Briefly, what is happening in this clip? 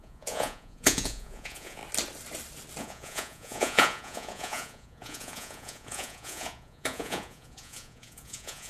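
Foil trading-card packs and their cardboard hobby box being handled: irregular crinkling of the pack wrappers, with sharp taps and clicks as the packs are pulled out and stacked.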